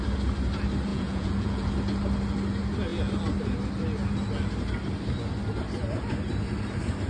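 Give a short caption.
Steady low rumbling noise aboard a pedalo on a lake: wind and water noise on the microphone.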